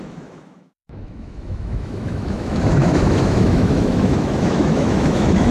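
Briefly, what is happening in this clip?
Sea surf washing against shore rocks, with wind buffeting the microphone.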